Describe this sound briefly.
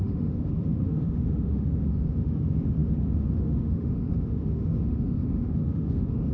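Steady, even low rumble inside the passenger cabin of an Airbus A321-211: the drone of its CFM56-5B engines and the airflow around the fuselage, as heard from a window seat.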